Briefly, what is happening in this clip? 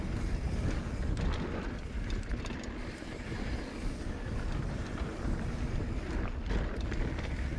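Mountain bike descending dirt singletrack at speed: wind buffeting the camera microphone over the rumble of the tyres, with frequent short clicks and rattles from the bike as it rolls over bumps.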